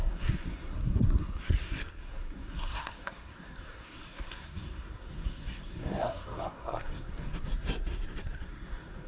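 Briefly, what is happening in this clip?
Wind rumbling on a handheld camera's microphone, with rustling and footstep noise as the camera is carried outdoors.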